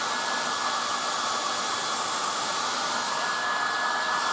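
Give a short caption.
1980s Black & Decker Stowaway 1200 travel hair dryer running: a steady rush of air with a motor whine.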